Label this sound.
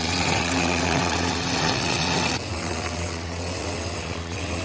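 brush cutter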